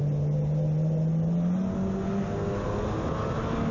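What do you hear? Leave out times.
Oval racing car's engine heard from inside the car, loud over road and wind noise.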